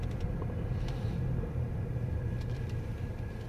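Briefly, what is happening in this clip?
Dodge Grand Caravan minivan driving slowly, heard from inside the cabin.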